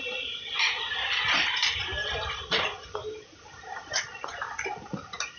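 Crackling, snapping and rustling of fallen banana leaves and stalks being pulled and dragged aside by hand, with a sharp crack about once a second.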